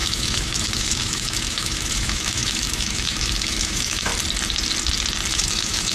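Hot bacon grease sizzling and crackling steadily in a frying pan as small pinches of raw pork breakfast sausage go into it.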